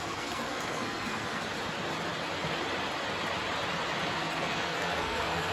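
Lionel Hogwarts Express O-gauge model train running on track, a steady rushing rumble that grows slightly louder as the locomotive nears and passes.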